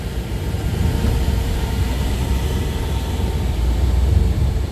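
Car engine and road noise heard inside the cabin while driving: a steady low rumble with a faint steady hum above it.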